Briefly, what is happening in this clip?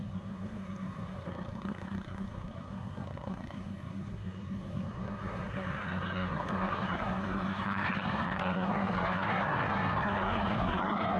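Two Aerocopter AK1-3 light helicopters in flight, their piston engines and rotors giving a steady droning hum.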